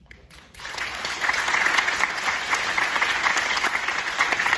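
Audience applauding, starting about a second in and quickly building to a steady, full round of clapping.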